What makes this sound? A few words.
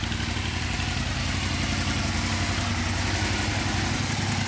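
motorcycle engine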